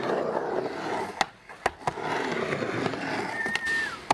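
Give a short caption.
Skateboard riding back and forth on a mini ramp. The wheel roll swells and fades with each pass, with sharp clacks at the turns.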